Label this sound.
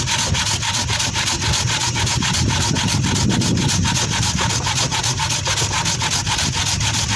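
sander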